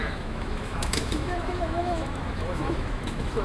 Houlong Station, 苗栗縣後龍鎮 - walking in the Station
walking in the Station